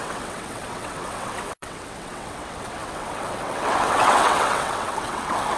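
Small waves washing over a pebble beach, swelling about three and a half seconds in and then easing. The sound cuts out for an instant about one and a half seconds in.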